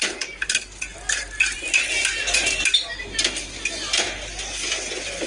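Metal spoons clinking against bowls and a steel counter as food is served, in quick irregular clicks.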